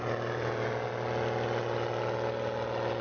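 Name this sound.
tractor engine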